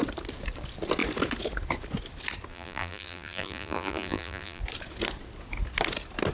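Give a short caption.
Plastic wiring-harness connectors and ribbed cable conduit being pushed and sorted by a gloved hand: irregular small clicks, knocks and rustling, with a few sharper plastic clicks.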